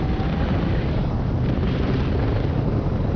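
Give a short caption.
Road vehicle engine running under way.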